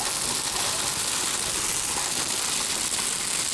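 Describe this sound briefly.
Crushed limestone gravel sliding off a tipped dump-trailer bed and pouring into a ditch.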